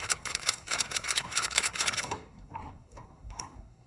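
A quick run of sharp clicks, about seven a second for two seconds, then a few fainter, scattered clicks.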